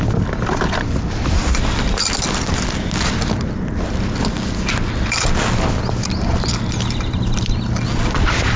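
Irregular knocks, clicks and rustles of a caught bass and fishing gear being handled in a plastic fishing kayak, over a steady low hum.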